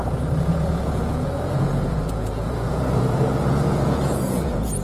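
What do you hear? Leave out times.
Diesel minibus engine running on the road, heard from inside the cab.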